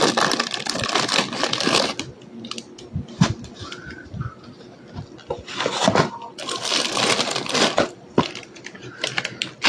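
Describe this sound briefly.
Hot Pockets plastic wrapper and packaging crinkling and tearing as it is handled and opened, in several bursts separated by short pauses.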